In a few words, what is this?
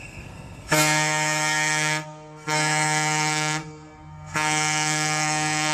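boat horn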